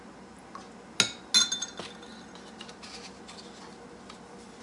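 A metal spoon clinks against glass twice, the second time with a short ringing, then a lighter tap. Near the end there is a louder, duller knock on the counter.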